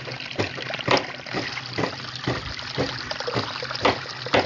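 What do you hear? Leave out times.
A run of kitchen sounds. First a spatula stirs and scrapes vegetables in a nonstick frying pan over a steady low hum.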